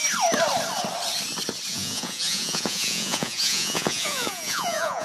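Several WowWee Robopet toy robot dogs walking on a hard floor: their plastic feet click and tap, and their geared motors whir. Several falling whining tones sound, early on and again about three and a half seconds in.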